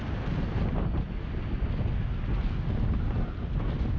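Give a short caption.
Wind buffeting the microphone of a bicycle-mounted action camera while riding, over the low rumble of city traffic.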